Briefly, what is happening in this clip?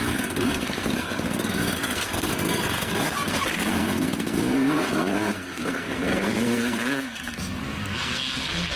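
Enduro dirt-bike engines revving up and down as the bikes climb over rough, rocky trail, the pitch rising and falling with each burst of throttle. Several bikes are heard in turn, and the sound changes abruptly a few times.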